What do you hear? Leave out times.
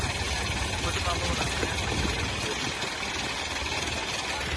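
Diesel engines of a Mahindra Arjun 605 and a John Deere 5305 tractor running hard under load as the two pull against each other in a tug of war, with a heavy, steady low drone.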